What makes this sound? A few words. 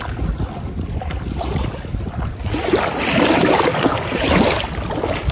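lake waves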